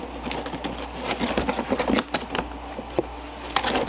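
Cardboard box being opened and its contents handled: an irregular run of rustles, scrapes and knocks from the flaps and packaging.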